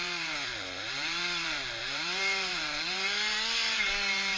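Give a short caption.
Stihl MS261 two-stroke chainsaw cutting through an oak log, its engine speed dipping and recovering again and again under load.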